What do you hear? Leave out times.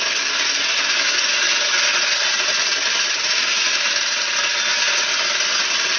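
1950s Chein tin wind-up merry-go-round's clockwork spring motor running, a steady mechanical whirring and ticking of its gears as the carousel turns.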